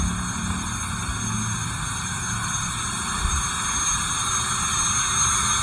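Street traffic: a steady low rumble of road vehicles with a hiss of road noise.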